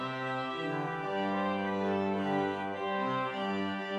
The Vicarage, Vicarage Ln, Kirkby Stephen, UK - Choir Practice
Kirkby Stephen church choir rehearsal. Pearl MS-8 mic and SD MicPre 10t. Part of a set of sounds recorded and mixed by Dan Fox into a sound mosaic of the Westmorland Dales.
England, United Kingdom, 16 May 2022